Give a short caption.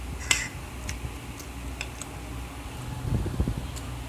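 Metal fork and spoon clinking and scraping against a plate of noodles.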